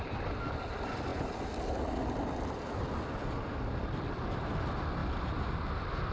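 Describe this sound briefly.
Wind buffeting the camera microphone and the steady rumble of wheels rolling fast on asphalt, from an unpowered gravity speedtrike speeding downhill. No engine is heard.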